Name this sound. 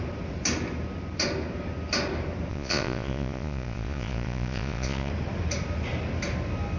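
construction site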